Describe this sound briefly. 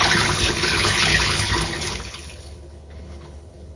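Soapy water streaming and squelching out of sponges as they are squeezed and lifted in a sink of sudsy rinse water: three long gushes.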